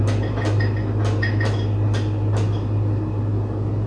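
Gas stove burner's igniter clicking as the knob is turned to light it: six sharp clicks in three pairs, over a steady low hum.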